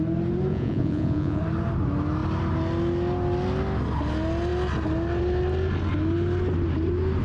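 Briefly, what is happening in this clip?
A car engine revving hard over and over.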